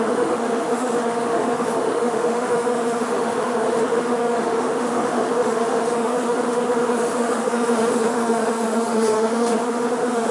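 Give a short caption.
A crowded honeybee colony buzzing on its comb: a steady, even hum that holds its pitch.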